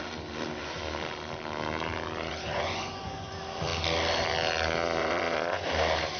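XLpower Nimbus 550 electric RC helicopter flying 3D manoeuvres: its rotor and motor whine rises and falls in pitch as it swoops and flips, and grows louder about halfway through as it passes closer.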